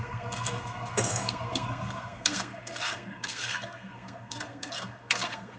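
A metal utensil clinking and scraping against a frying pan in a run of sharp knocks and short scrapes, over a steady low hum.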